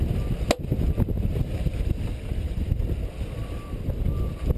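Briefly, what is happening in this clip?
Strong wind buffeting the microphone aboard a sailboat, a steady low rumble.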